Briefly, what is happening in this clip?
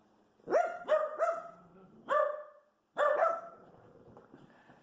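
Small dog barking in play.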